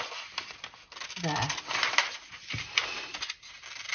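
Sheets of tracing paper and drawing paper rustling and crinkling as they are handled and shifted on a tabletop.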